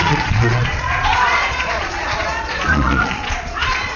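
Indistinct voices, not close to the microphone, with low thuds underneath, about a second in and again near three seconds in.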